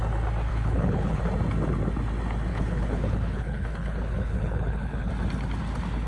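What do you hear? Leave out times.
Diesel engine of heavy earthmoving machinery running under load, with a steady high whine at times.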